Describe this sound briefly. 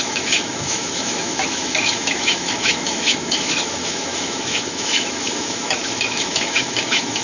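Metal spatula scraping and clicking against a steel wok as fried rice is stir-fried: a steady rasping scrape with frequent sharp clicks.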